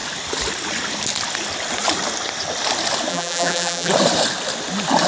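Running river water, a steady rushing wash, with a few sharp clicks and knocks.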